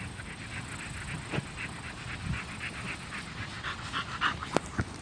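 An American Staffordshire terrier panting rapidly, about five breaths a second, with a couple of sharp clicks about four and a half seconds in.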